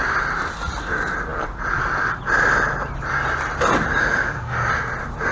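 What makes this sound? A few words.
rasping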